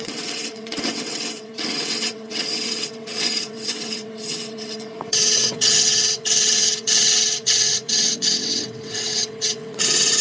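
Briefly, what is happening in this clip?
Wood lathe running with a steady hum while a hand-held turning gouge cuts a spinning log, scraping in quick repeated strokes as shavings fly off.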